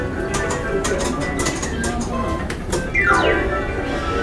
recorded on night ferry trelleborg - travemuende, august 10 to 11, 2008.